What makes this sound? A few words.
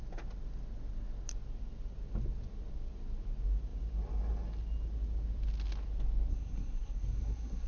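rain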